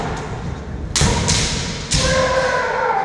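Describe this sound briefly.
Kendo attacks: sharp cracks of bamboo shinai strikes and stamping thuds on the wooden floor, with the fencers' loud kiai shouts.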